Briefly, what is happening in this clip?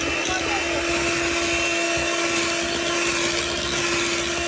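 Electric hand mixer running steadily, its twin beaters churning a thick creamed butter-and-biscuit dough.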